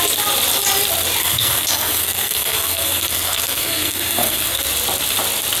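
Battered chicken wings deep-frying in hot oil in a karahi over a low gas flame: a steady sizzling hiss with scattered small crackles as the freshly added pieces bubble.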